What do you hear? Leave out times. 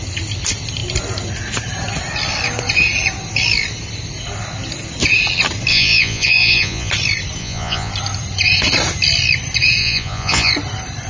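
A hand hoe chopping into hard, stony soil: scattered sharp strikes and scrapes at an uneven pace.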